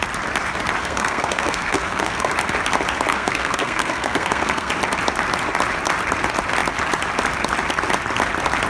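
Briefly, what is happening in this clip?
Audience applauding: a faint held tone dies away.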